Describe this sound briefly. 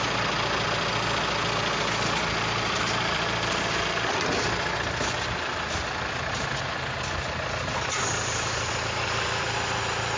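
Tractor engine running steadily at low revs.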